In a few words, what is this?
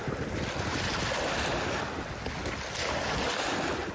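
wind and waves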